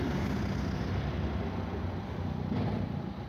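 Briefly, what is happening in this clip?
A car passing by on the street.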